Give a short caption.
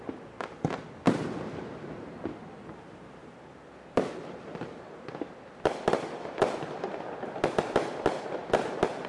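Fireworks display.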